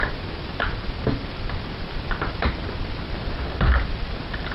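Pliers clicking and tapping on the lower front shock bolt of a Traxxas Rustler RC truck as the bolt is worked out of the plastic suspension arm. Small irregular clicks are heard, with one louder knock a little past three and a half seconds in.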